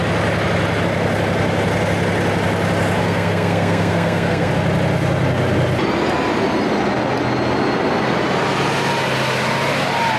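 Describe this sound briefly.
Diesel engine of a TOS-1A launch vehicle on a tracked tank chassis, running steadily.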